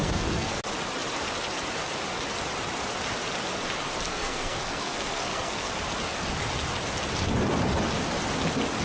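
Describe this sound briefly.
Steady rain falling, with low rumbles that swell and fade.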